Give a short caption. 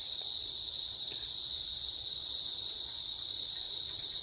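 Steady high-pitched chirring of crickets.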